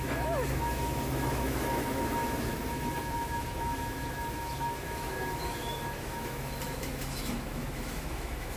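Diesel light-rail train running past close by as it pulls into the station: a steady low engine drone under two steady high whining tones, which stop about three-quarters of the way through.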